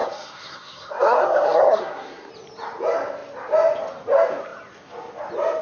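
Guard dogs in a kennel room barking repeatedly, a string of short barks coming every second or so.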